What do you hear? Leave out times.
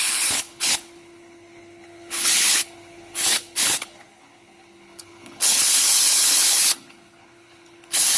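Air impact driver running cylinder head bolts down in short, controlled bursts through a 10 mm Allen socket. First come several quick blips.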